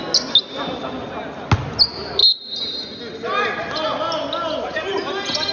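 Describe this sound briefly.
Basketball game in a gym.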